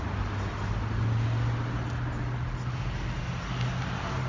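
Street traffic: a car engine runs close by with a steady low hum over road noise, a little louder about a second in.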